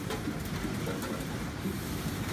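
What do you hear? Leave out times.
Onion weighing and net-clipping line running: red onions tumbling through the stainless-steel buckets and gates of an AFFELDT AVN 112 weigher, with a steady mechanical clatter and rumble.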